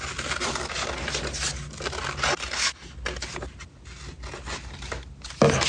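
Scissors snipping through a paper pattern sheet with faint paper rustling, and a louder rustle of the paper sheets being handled about five and a half seconds in.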